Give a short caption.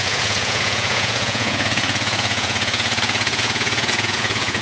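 Several four-wheel-drive ATV engines running at low speed, their pitch rising and falling as the riders throttle up and back off over rocks.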